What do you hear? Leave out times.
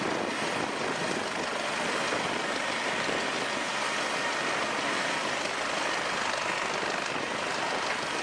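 Air-ambulance helicopter's turbine engines and rotor running at ground idle: a steady rushing noise with a faint high whine.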